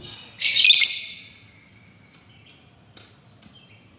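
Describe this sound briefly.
Fischer's lovebird giving shrill chattering calls in four bursts.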